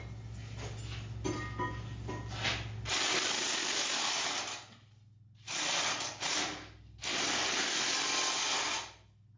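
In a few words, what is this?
plasma cutter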